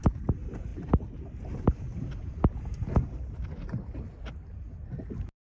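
Wind buffeting the microphone aboard a small fishing boat, with a steady low rumble and sharp knocks every half second to a second. The sound cuts off abruptly about five seconds in.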